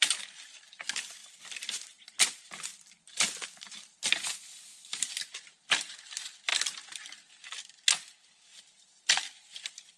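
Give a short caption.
Irregular crackling and snapping of dry brush and twigs, in uneven clusters of sharp snaps with short pauses between them.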